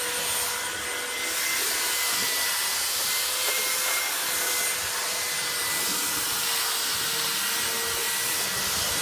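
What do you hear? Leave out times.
Electric belt sander running steadily on timber boards: a constant motor whine under the rasping hiss of the sanding belt on wood.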